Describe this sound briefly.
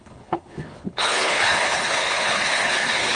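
Milwaukee Hatchet 6-inch cordless pruning chainsaw running steadily with a high motor whine as it cuts through a 6.5-inch log of seasoned apple wood.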